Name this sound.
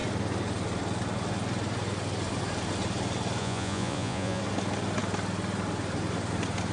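miniature train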